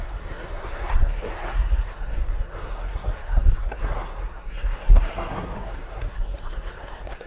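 Wind buffeting the microphone in uneven gusts over the irregular wash and splash of sea water.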